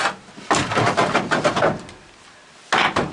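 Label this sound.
wooden pallet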